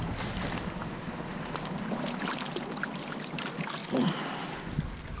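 Shallow water splashing and sloshing as a hand dips a fish into it and lifts it out, with wind on the microphone and a few small clicks. A couple of louder splashes or knocks come about three and a half and four and a half seconds in.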